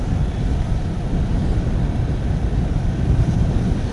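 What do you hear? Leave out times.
Wind rushing over the microphone of a moving motorcycle, with the motorcycle running steadily beneath it as a low rumble.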